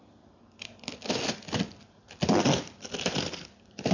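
A tape-wrapped parcel being slit open with a blade: several rasping tearing and crinkling strokes through the packing tape and plastic wrap.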